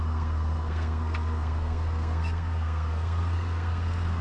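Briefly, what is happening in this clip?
Large engine running steadily with a deep, even hum.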